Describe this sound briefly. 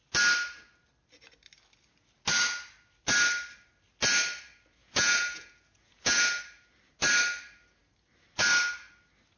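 Hand hammer striking a hot chisel that is splitting a glowing 3/8-inch round steel rod on a cut plate.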